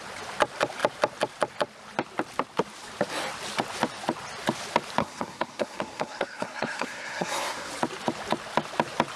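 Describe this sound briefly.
Large kitchen knife rapidly chopping garlic on a wooden cutting board.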